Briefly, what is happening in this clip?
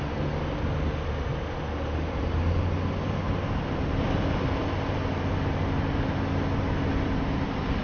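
Heavy diesel engines of tractors and a loaded semi truck running steadily.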